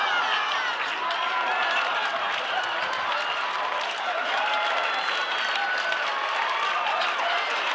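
Studio audience applauding steadily, with many voices calling out and laughing in the clapping.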